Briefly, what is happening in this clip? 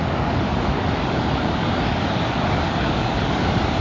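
Ocean surf breaking on the shore, a steady, even rushing noise with no distinct single wave.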